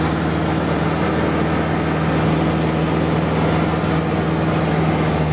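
Light aircraft's piston engine and propeller droning steadily in flight, heard from inside the cockpit over a constant rush of air.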